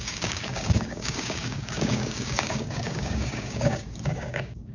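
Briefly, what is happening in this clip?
Hands rummaging through foam packing peanuts in a cardboard shipping box, giving a continuous rustling.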